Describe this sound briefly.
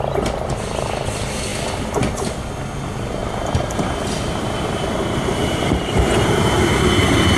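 Melbourne D1-class Combino tram running past on ballasted track.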